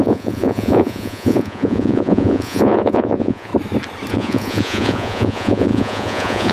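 Indistinct voices talking in short bursts, with wind on the microphone and a faint steady low hum.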